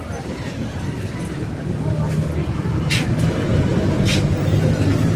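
Town-centre street traffic: a steady hum of passing vehicles, with a low engine sound growing louder in the second half, and a couple of short sharp clicks.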